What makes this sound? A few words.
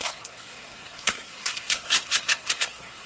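snail shells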